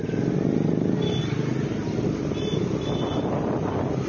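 KTM Duke motorcycle's single-cylinder engine running steadily while riding at low speed, heard from the rider's seat.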